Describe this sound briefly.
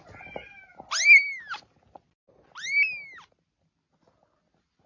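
Young kitten mewing repeatedly.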